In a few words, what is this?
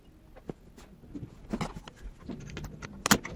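screwdriver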